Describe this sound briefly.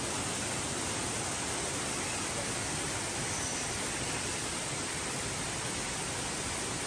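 Floodwater rushing and churning across a street in heavy rain: a steady, loud rushing noise.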